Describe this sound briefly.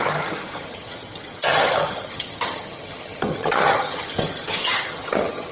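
Sharp knocks and clatters of steel squares and clamps being set down and shifted on a pine board on a workbench.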